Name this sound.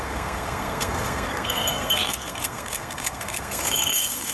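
whistle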